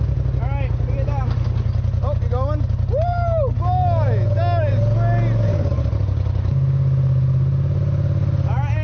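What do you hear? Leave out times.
Polaris RZR side-by-side's turbocharged twin-cylinder engine running at low revs while crawling down a steep rock ledge, its note stepping up and down a few times as the throttle is worked. Muffled voices come and go over it.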